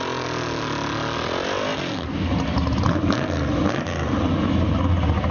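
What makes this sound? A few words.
truck engine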